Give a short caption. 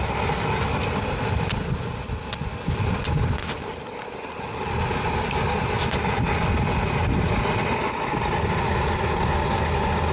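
Outdoor propane wok burner running steadily under an empty wok that is being heated to burn off its oil for seasoning.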